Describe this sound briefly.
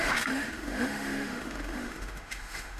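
KTM dirt bike engine running under a rider, its revs rising and falling repeatedly with the throttle.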